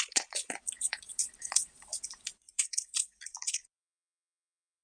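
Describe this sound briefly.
Cat chewing and biting into a taco of diced cucumber and tomato on a tortilla, close-miked.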